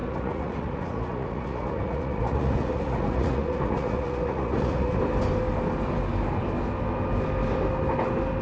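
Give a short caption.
A CAF Civia electric multiple unit under way, heard from inside: the whine of its Siemens traction converters gives several steady tones that slowly rise in pitch over the rumble of the running gear.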